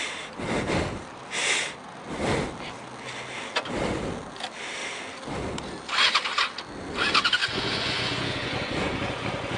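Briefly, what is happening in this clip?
A few thumps and rustles.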